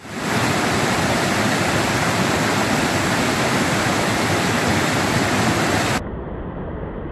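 Small waterfall cascading over rock ledges into a pool: a loud, steady rush of falling and splashing water that swells in over the first half second. About six seconds in it drops suddenly to a quieter, duller rush.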